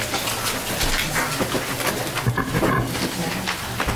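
Hearing-room background noise: scattered small clicks and rustles over a faint low hum, with a few louder muffled knocks about two and a half to three seconds in.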